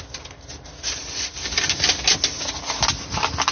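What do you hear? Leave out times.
Crinkling and rustling of clear plastic protective wrap on new car seats and headrests.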